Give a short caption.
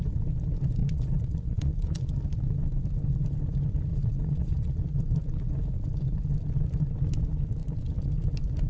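Wood fire burning in a boiler firebox: a steady low rumble with scattered sharp crackles and pops.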